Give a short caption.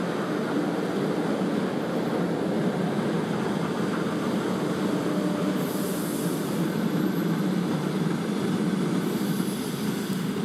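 ER9M electric multiple unit sounding a short, high horn blast.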